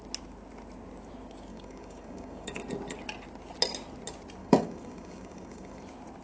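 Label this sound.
device disassembly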